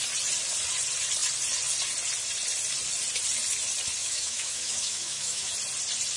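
Fish steaks shallow-frying in hot oil in an iron wok (kadai), a steady sizzle.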